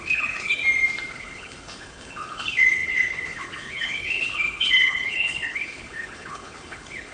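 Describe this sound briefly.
A group of crimson rosellas singing and chattering.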